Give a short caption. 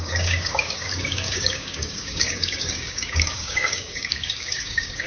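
A thin stream of water running from an upside-down wine bottle through a 3D-printed sprinkler cap into a ceramic sink, flowing smoothly because an air tube vents the bottle.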